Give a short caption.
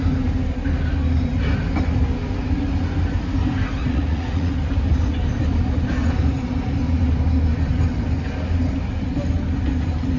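A train running on the rails: a steady rumble of wheels and track with a few light clicks.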